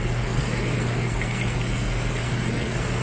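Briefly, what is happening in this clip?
Electrolux EWF14023 front-load washing machine running: a steady low hum over an even whooshing noise.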